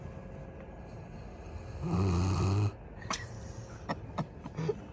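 A sleeping black Labrador retriever snoring once, one loud snore about a second long a little over one and a half seconds in. A few short sharp clicks follow.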